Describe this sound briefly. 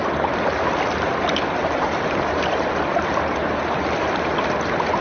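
Fast-flowing river water rushing over rocks, a steady wash of noise with small splashes.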